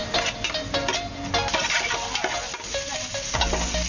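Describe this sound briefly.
Sliced garlic sizzling in melted margarine in an aluminium pot, with a metal ladle scraping and stirring against the pot.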